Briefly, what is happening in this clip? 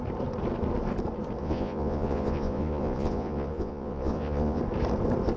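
Wind rushing and buffeting over the microphone of an action camera on a racing bicycle at speed, crackling throughout, over a steady rolling hum.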